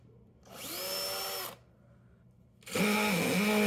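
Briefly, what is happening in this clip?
DeWalt cordless drill running in four short bursts, drilling pilot holes and driving screws into a pine board. The motor whine is steady in each burst, with a brief drop in pitch as it loads up during the third burst.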